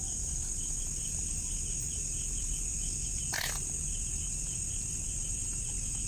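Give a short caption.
Insects trilling steadily at a high pitch.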